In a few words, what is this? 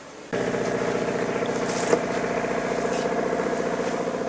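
engine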